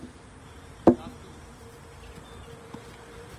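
A single sharp, loud crack about half a second in: a plastic cricket bat striking the ball. A short shout comes right at the start and a brief voice near the end, over a faint steady hum.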